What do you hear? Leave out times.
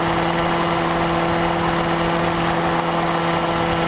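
A bambino go-kart's small two-stroke engine at racing speed. It climbs to a steady high pitch and holds it.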